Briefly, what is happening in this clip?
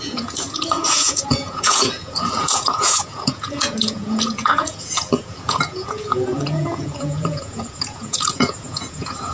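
A person chewing roasted chicken and rice eaten by hand: irregular chewing with sharp clicks now and then.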